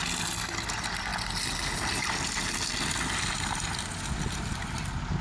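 Diesel engine of a crawler pile-driving rig running steadily as its winch hoists a concrete pile. A hissing noise over it eases about four and a half seconds in.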